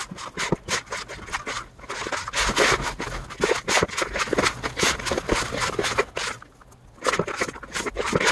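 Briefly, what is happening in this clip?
A hand squeezing and mixing salt dough (flour, salt and water) in a plastic bowl: soft, irregular squishing and crumbly scraping as the mixture comes together, with a few sharper clicks.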